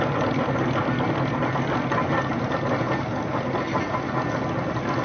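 Tractor diesel engine running steadily under load, driving a chain trencher that is cutting a narrow trench through soil, with the digging chain and earth adding a dense, even clatter.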